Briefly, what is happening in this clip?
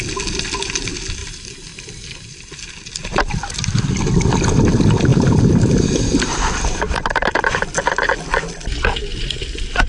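Scuba diver's breathing heard underwater.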